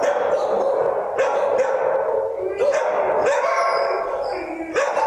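Shelter dogs barking and howling in the kennels, many calls overlapping into a steady, loud din.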